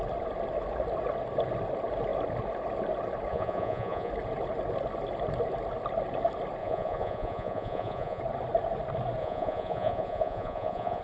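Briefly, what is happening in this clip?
Steady, muffled rush of flowing stream water heard through a submerged camera.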